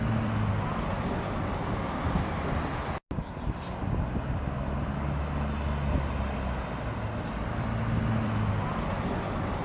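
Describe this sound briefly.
City street traffic: a vehicle engine running close by with a steady low drone, over a faint high whine that slowly falls in pitch.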